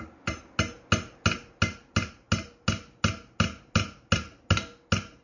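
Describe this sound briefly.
Steel hand tool working the homemade valve spring compressor on an aluminium LS cylinder head.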